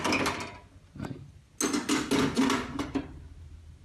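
A man's voice speaking in two short stretches, with a faint tick in the pause between them.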